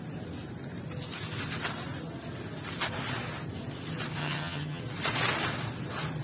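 Dry, gritty sand and fine gravel crumbled between bare hands and poured back onto the pile in a crunchy, grainy trickle. There are a few sharper crunches as handfuls break apart.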